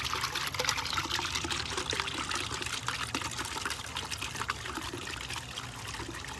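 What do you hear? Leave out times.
Small garden bubbler fountain.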